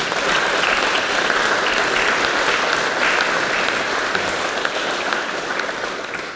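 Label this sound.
audience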